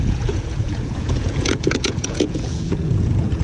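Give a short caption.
Steady low rumble of wind and sea waves.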